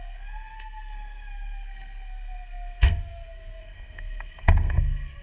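A motor-like whine rises quickly, then slowly winds down in pitch over several seconds, like a machine coasting to a stop. Hard clunks of equipment being handled at a fire engine come about three seconds in and again near the end, over a low steady rumble.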